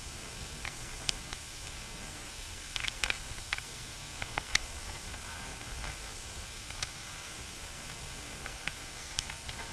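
Scattered faint clicks and small taps, irregular and a second or more apart, over a steady hiss and low hum from a home video camera's microphone.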